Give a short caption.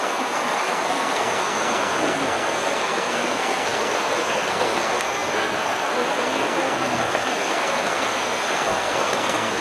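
Chattooga River running over a shallow ford, a steady rush of water over rocks.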